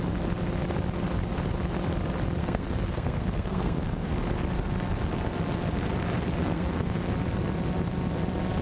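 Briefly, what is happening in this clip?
DJI Phantom quadcopter's propellers and motors buzzing steadily in flight, picked up by the camera slung beneath it.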